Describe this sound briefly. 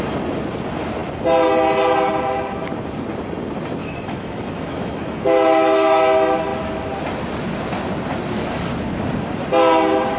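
Union Pacific freight train's lead-locomotive air horn blowing a string of chimed blasts for grade crossings.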